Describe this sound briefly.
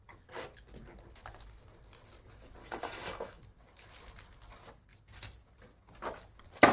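Plastic trading-card pack wrappers and wrap crinkling and tearing as packs are ripped open, in short rustling bursts.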